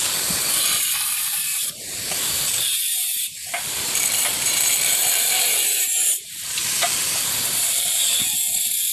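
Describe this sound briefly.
Handheld angle grinder cutting a light-gauge galvanized steel channel.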